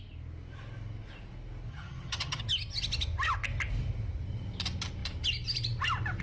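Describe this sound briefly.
White-rumped shama giving its harsh, excited 'kretekan' calls: runs of sharp clicks and ticks mixed with short whistled notes.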